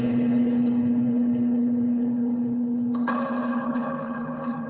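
Homemade cigar-box spring box, its metal springs played through a guitar amp: a long, low metallic ringing tone with overtones that fades slowly. A new pluck of a spring about three seconds in adds a brighter ringing on top, and another comes near the end.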